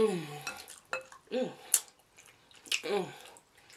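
A woman humming three short 'mmm's of enjoyment, each falling in pitch, while she gnaws and sucks meat off a braised pig foot, with wet lip-smacking and sharp mouth clicks in between. The loudest click comes about two seconds in.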